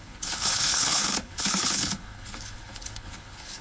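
Milwaukee M12 cordless ratchet running in two short bursts, a rapid rattling whirr of about a second and then a shorter one, as it drives down the catch can's mounting bolt.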